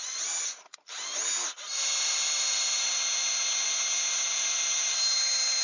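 Cordless drill spinning a small drill-driven water pump: two short bursts in the first two seconds, then a steady whine for about four seconds that cuts off suddenly. The pump is not lifting water up the hose, which is too short to reach.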